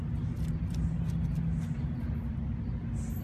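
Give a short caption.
Steady low rumble of road traffic.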